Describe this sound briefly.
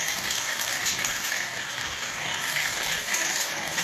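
Water pouring in a steady stream from the disconnected outlet pipe of an electric water heater and splashing onto the tiles below, as the tank is drained.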